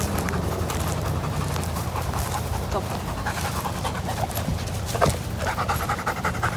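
Labrador panting rapidly and evenly, plainest near the end. One short thump comes a little after four and a half seconds in.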